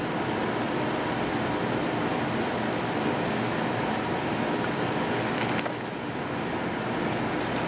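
Steady indoor background noise with a low hum, as of ventilation or refrigeration machinery, with a few faint clicks about four and a half and five and a half seconds in.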